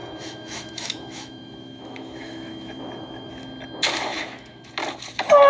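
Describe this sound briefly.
Horror-film soundtrack: a tense passage of faint clicks over a thin steady tone.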